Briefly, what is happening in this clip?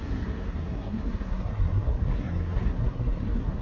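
Steady low wind rumble on the microphone of a push bike being ridden along a paved road.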